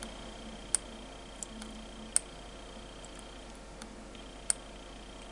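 Three faint, sharp clicks spread irregularly over several seconds, with a few fainter ticks between them: the fire button of a Sigelei 20 W box mod being pressed to pulse a newly wrapped coil on an RBA base, which glows red-hot.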